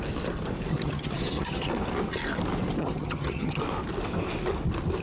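Crisp pani puri shells cracking and crunching as several people eat, with a few sharp cracks standing out, over a steady low rumble of wind on the microphone.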